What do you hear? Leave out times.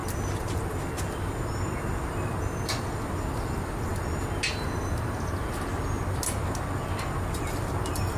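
Plastic zip ties being snipped with cutters one after another.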